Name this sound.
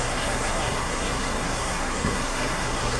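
ambience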